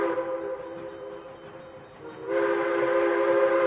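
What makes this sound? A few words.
steam whistle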